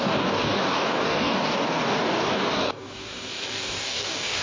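Floodwater rushing through a village, a steady dense noise of fast-flowing water. It cuts off abruptly about three seconds in and is followed by a fainter steady hiss.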